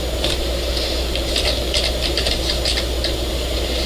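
Computer keyboard being typed on: an uneven run of quick key clicks starting about half a second in, over a steady low hum.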